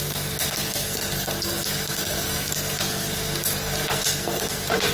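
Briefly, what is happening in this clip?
Chopped onions, green chillies and sesame seeds sizzling in mustard oil in a black kadai, being lightly sautéed and not browned. A wooden spatula stirs them, with scattered clicks and scrapes against the pan over the steady sizzle.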